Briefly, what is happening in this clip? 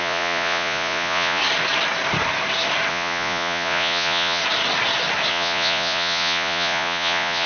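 A canister vacuum cleaner running steadily, its motor giving a constant whine.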